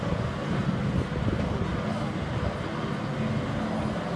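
Farm tractor diesel engines running with a steady low drone, under a constant rushing noise.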